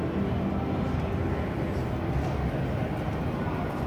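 Steady crowd hubbub in a large exhibition hall: indistinct distant voices over a low, even rumble.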